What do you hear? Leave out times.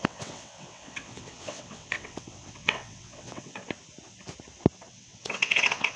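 Plastic toy pots and pans knocking and clattering on a plastic toy kitchen stove, many sharp clicks and knocks, with noisier bursts of handling in two stretches.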